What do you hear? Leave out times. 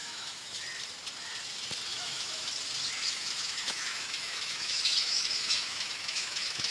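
Birds calling outdoors.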